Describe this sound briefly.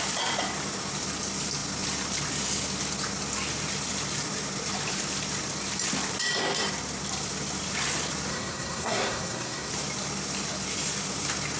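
Dishes being washed in a kitchen sink: a tap runs while plates, pots and lids are handled, with several sharp clinks and clatters as they knock together and are set down.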